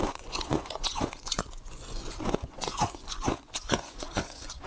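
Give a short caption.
Ice cubes coated in matcha powder being bitten and chewed, close to the microphone.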